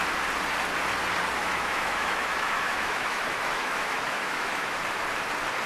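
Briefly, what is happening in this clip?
Theatre audience applauding steadily.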